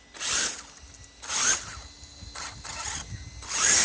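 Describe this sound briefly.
RC rock crawler's electric motor and drivetrain whining in repeated stop-start throttle bursts.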